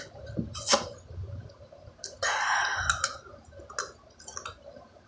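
Teeth biting and scraping at a ball of ice: a few sharp clicks, and a longer rasping noise about two and a half seconds in.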